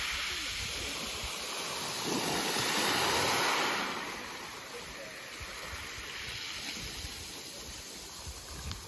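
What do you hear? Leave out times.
Small sea waves washing up and draining back over a pebble beach.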